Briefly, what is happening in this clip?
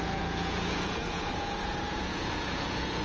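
Engine of a SODI GT5R rental kart, a 270cc single-cylinder four-stroke, running hard at racing speed as heard from on board.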